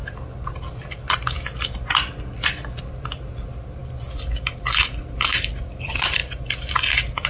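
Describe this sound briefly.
Hands squishing and kneading a thick slime, giving irregular sticky clicks and small squelching pops. The pops come in busy clusters with quieter stretches between them.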